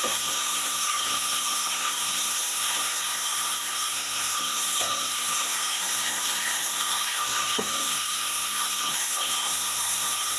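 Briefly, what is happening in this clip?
Sawmill band saw running and ripping a small sengon (albizia) plank lengthwise: a steady high hiss and rasp of the blade in the wood over a constant whine, with a few faint knocks of the timber on the table.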